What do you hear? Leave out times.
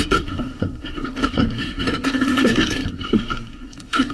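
Metal hand tools (pliers, locking pliers and a wrench) working on a furnace gas valve's pipe fitting, with irregular clicks, knocks and scrapes of steel on steel as the valve is loosened from the gas manifold.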